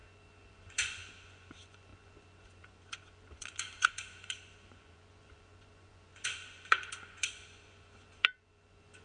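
Scattered sharp cracks and clicks of an airsoft firefight echoing in a large hall, coming in irregular clusters with a single sharp crack near the end, over a steady low hum.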